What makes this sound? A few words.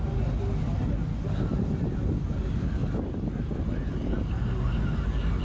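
motorcycle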